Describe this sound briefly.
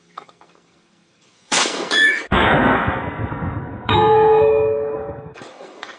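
Short-barrelled .308 bolt-action rifle with a muzzle brake firing at a steel silhouette target.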